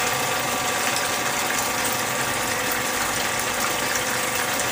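Tofu and fish in a thin sauce simmering faintly and steadily in a frying pan on the stove.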